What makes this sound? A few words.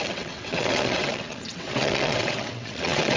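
chain wiping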